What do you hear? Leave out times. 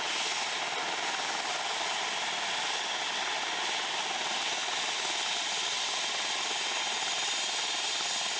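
Airbus H135 helicopter's turbine engines starting up.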